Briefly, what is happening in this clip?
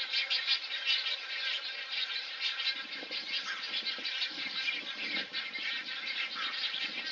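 Great egrets calling at a nesting colony: a dense, rapid, clicking chatter throughout.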